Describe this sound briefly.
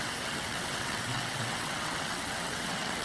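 Water falling steadily over the stone ledges of a tiered artificial rock waterfall, an even rushing splash.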